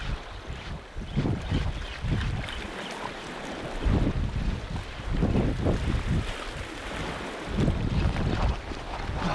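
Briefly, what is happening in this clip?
Wind buffeting the microphone in gusts over the wash of sea waves.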